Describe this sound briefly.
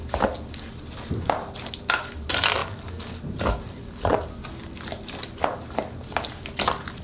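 Thick, wet kimchi seasoning paste of chili powder, blended pear and onion, and flour paste being stirred in a bowl.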